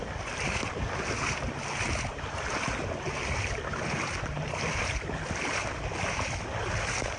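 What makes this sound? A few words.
wading footsteps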